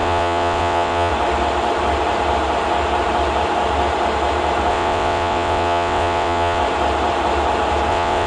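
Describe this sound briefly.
Film projector running: a steady whir and hiss with a low hum, unchanging throughout.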